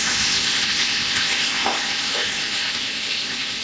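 Garlic, ginger, green chillies and cumin seeds sizzling steadily in hot oil in a nonstick frying pan, stirred with a wooden spatula, with one light click about two seconds in.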